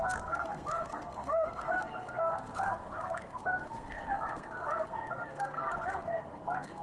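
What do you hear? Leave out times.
A dense chorus of snow goose calls: many short, high yelping honks overlapping without a break, at an even level.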